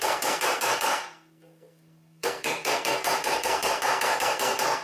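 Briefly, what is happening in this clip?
A plastic-headed forming hammer strikes a reticulated silver cuff held on a steel anticlastic stake, beginning the first course of an anticlastic curve.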